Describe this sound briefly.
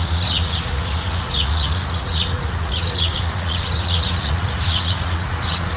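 Outdoor ambience.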